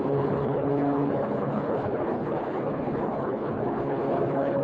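Motorcycle engine running at a steady cruise, its drone held level, with wind rushing over the microphone.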